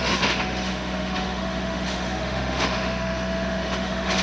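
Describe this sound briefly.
Doosan mini excavator's diesel engine running steadily under load with a steady whine, and a few short knocks as the bucket digs into the soil.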